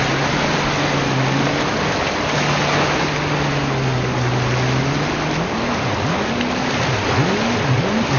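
Large motor yacht running at speed through choppy water: a steady low engine drone over the rush of water along the hull and wind. About five seconds in, the engine note starts to swoop up and down again and again.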